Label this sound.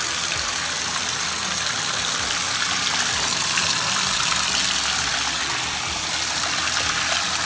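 bathtub faucet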